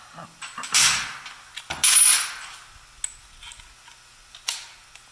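Metal handling clatter while a bit is swapped in the hex chuck of a Craftsman cordless impact driver: two short bursts of metal clattering, the second with a thin ringing note, then a single sharp click about four and a half seconds in.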